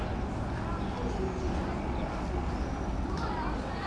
Ptuj, Slovenia - overlooking ptuj
overlooking the town of ptuj from the hilltop castle. ptuj seems to be under construction in every direction - you can hear hammers and bulldozers from all over town.